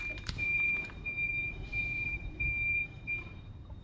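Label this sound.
forklift beeper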